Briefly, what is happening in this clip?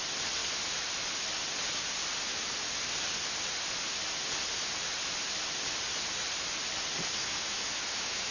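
Loud, steady static hiss from the recording.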